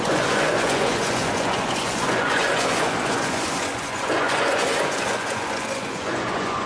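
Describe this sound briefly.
Automatic snack-chip packing machine (multihead weigher feeding a vertical form-fill-seal bagger) running.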